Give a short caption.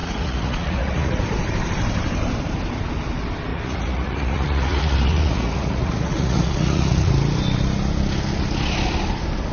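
Road traffic.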